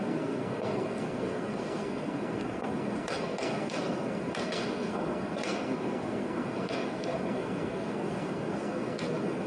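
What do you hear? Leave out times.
Sharp irregular clicks and knocks of wooden chess pieces being set down and a chess clock being pressed during a fast blitz game, over a steady murmur of room noise.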